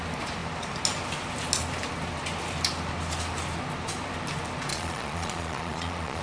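Eating sounds: scattered small clicks and smacks of chewing and of chopsticks on plates, at irregular spacing, over a steady low hum.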